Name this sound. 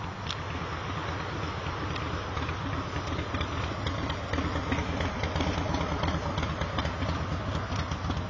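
vehicle engine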